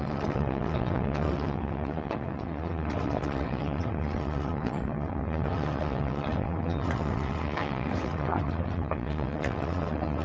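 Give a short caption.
Steady rush of wind and water aboard a sailboat under way, with a few sharp clicks and knocks.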